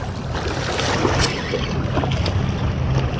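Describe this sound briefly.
Wind buffeting the microphone, with small lake waves lapping and splashing against shoreline rocks.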